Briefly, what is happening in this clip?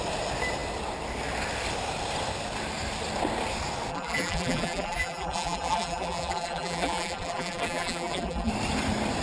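1/8-scale electric RC off-road buggies racing around the track, heard as a steady rushing noise with wind on the microphone and a few sharp knocks.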